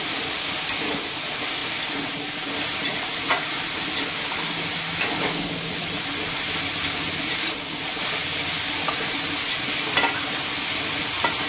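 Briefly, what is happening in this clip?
Shredded cabbage and potatoes sizzling in oil in a metal kadai while a metal spatula stirs them. The spatula scrapes and clicks against the pan at irregular moments over a steady frying hiss.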